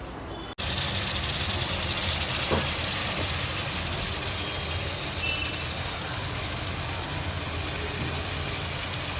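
Steady low hum with an even hiss over it, starting abruptly about half a second in.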